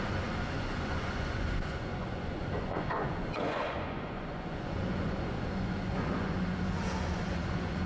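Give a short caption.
A large engine running steadily at idle.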